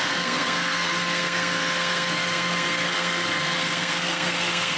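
Laser hair-removal machine running with its cooling system on: a steady whir of fan noise with a constant high whine.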